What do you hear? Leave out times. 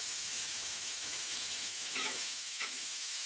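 Potato and aubergine pieces with spice pastes sizzling in hot oil in a metal kadai, with a steady frying hiss. A spatula stirs them, scraping the pan a couple of times, as the spices are fried down before water is added.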